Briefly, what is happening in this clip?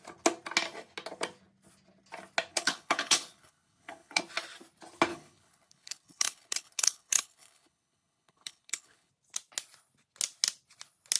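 Steel and brass parts of a handmade ratchet wrench clicking, clinking and scraping as they are handled and screwed together on a wooden bench. The clicks come in irregular clusters with quiet gaps, some with a short metallic ring.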